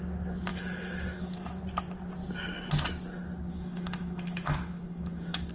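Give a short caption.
Sharp metallic clicks and knocks as a hand works at a band clamp on a truck's radiator hose.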